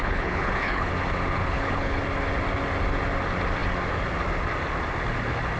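Motorcycle running at a steady speed while riding, a steady engine note under road and wind noise.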